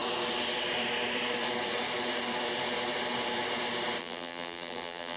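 Vacuum desoldering tool's pump motor running steadily, with a hiss of air drawn through the tool.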